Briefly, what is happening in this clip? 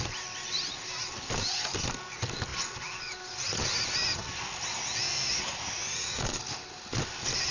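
Onboard sound of an Xray XB2 2WD electric buggy running flat out: its 13.5-turn brushless motor and gear drive whine high, rising and falling in pitch with the throttle, over a steady rush of tyres and drivetrain. Sharp knocks come now and then as the chassis hits bumps and landings.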